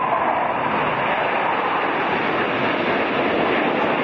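J-10 fighter jets flying over in formation: a steady jet roar, with a whine near the start that drops slightly in pitch.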